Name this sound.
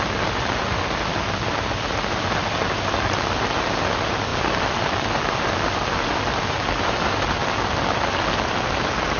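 rain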